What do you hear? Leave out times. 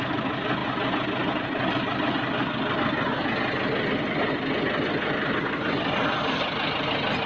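Tractor diesel engine running steadily, heard close up from the driver's seat.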